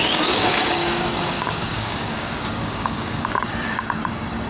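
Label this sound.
RC airplane motor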